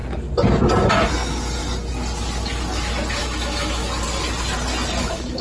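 A couple of sharp clattering knocks about half a second in, like a metal pan set down, then a steady hiss of water running from a tap that fades near the end.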